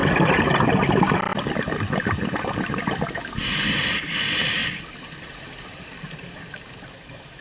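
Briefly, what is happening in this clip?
Scuba breathing heard underwater.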